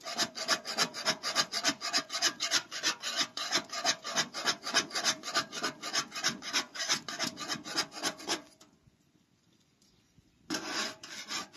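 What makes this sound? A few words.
rasping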